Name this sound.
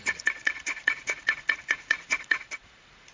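knife chopping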